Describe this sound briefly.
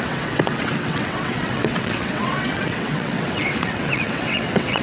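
Birds chirping over a steady outdoor background hiss, with a few sharp clicks or knocks.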